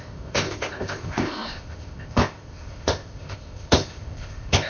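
A basketball bouncing on an indoor floor: about six separate bounces, a little under a second apart.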